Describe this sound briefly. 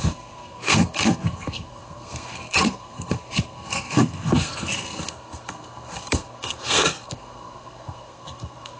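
A metal blade slicing and scraping through the paper seal stickers on a wooden cigar box, in short irregular strokes. Light clicks and knocks come from handling the box.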